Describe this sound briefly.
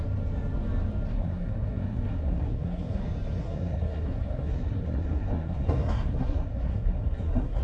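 Alstom Citadis low-floor tram running along its track.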